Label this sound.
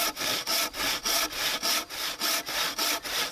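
hand saw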